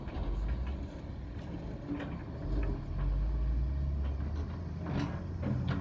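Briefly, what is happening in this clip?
Long-reach Kobelco hydraulic excavator's diesel engine running steadily, with hydraulic hiss and scattered sharp clanks from the working machine.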